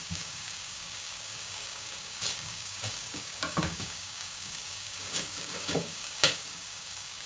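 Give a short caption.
Chopped red onions sizzling in olive oil in a non-stick frying pan, with a wooden spoon stirring and knocking against the pan at intervals.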